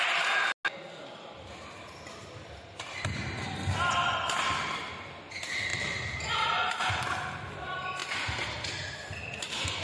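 Badminton doubles rally on an indoor court, starting about three seconds in: sharp racket strikes on the shuttlecock and court shoes squeaking, with voices in the hall. Just under a second in, the sound cuts out for a moment.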